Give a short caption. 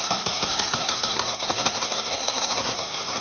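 Two paper bags of McDonald's McShaker fries shaken hard to coat the fries in seasoning powder: a fast, continuous rattle and rustle of paper and fries.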